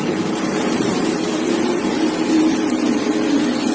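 Steady background hum with a faint hiss, even throughout, with no distinct knocks or clicks.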